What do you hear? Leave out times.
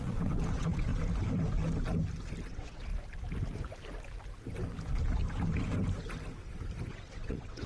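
Kayak paddling on a flowing river: paddle blades dipping and splashing, with the current rushing and rippling around the hull in a continuous, uneven wash.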